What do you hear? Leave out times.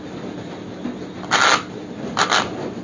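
Wired remote-control plastic toy car moving over a hard floor, its wheels rolling and scraping in short bursts.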